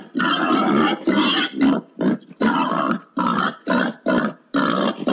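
Wild pig grunting in a rapid string of short, rough grunts, about a dozen at roughly two a second.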